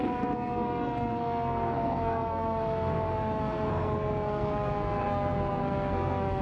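Federal Signal Q2B electro-mechanical fire truck siren winding down, its wail falling slowly and steadily in pitch.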